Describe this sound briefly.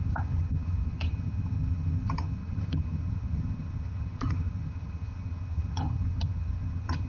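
Typing on a computer keyboard.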